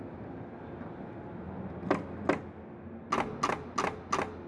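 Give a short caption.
Paddle-shift gear-change rig being cycled through the gears: sharp mechanical clacks from the paddles and shift mechanism, often in quick runs of two to four, over steady background hall noise.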